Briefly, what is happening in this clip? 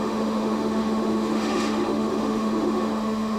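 Hands pressing sticky marshmallow-coated chocolate rice cereal into a glass baking dish: faint soft rubbing and crackling, with a couple of light taps. A steady electrical hum runs underneath and is the loudest thing.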